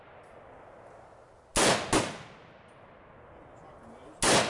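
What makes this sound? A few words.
rifle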